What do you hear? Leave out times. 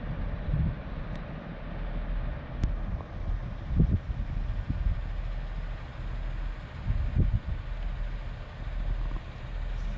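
Class 143 Pacer diesel railbus approaching slowly, a low rumble with gusty wind on the microphone.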